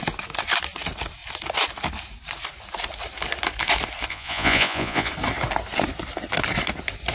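Taped white paper envelope being torn open by hand: irregular crackling rips and crinkles of paper, loudest in a few sharp tears.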